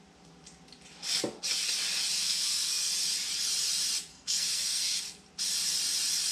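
Aerosol can of air-filter oil spraying onto a foam air filter, oiling it. It comes in three hissing bursts starting about one and a half seconds in: one of nearly three seconds, then two shorter ones with brief pauses between.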